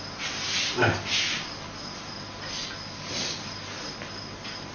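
Marker pen strokes on a whiteboard: faint scratchy writing sounds with a short knock about a second in, over a faint steady high-pitched whine.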